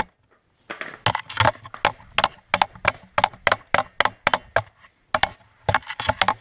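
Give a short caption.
A hockey stick blade tapping a small stickhandling ball back and forth on a hard floor.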